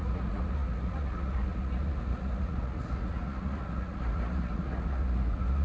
內湖區紫陽里, Taipei City - Neihu Line (Taipei Metro)
from Gangqian Station to Wende Station, then Go outside to the station, Traffic Sound
Please turn up the volume a little. Binaural recordings, Sony PCM D100+ Soundman OKM II
Neihu District, Taipei City, Taiwan, 12 April 2014, 19:34